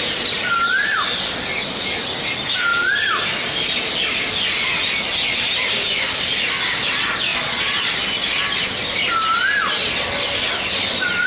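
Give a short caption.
Dawn chorus of many birds chirping densely and continuously.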